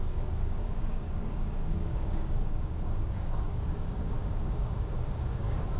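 Steady low rumble of a moving double-decker bus, its engine and road noise heard from inside the upper-deck cabin.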